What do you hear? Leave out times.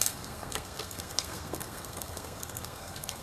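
Toy barbecue grill giving off a steady frying sizzle while its rack mists, with sharp clicks of plastic toy food skewers set on the rack.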